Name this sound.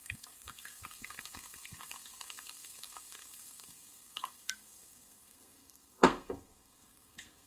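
pouring liquid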